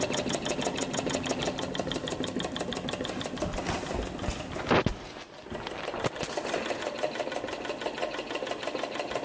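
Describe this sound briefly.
Small model Stirling engine running fast, its moving parts making a quick, even ticking clatter.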